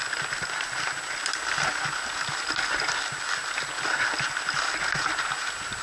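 Mountain bike ridden over a grass and dirt trail: a faint steady rustle of the tyres with small rattles of the bike, and two sharp clicks, one about three seconds in and one about five seconds in.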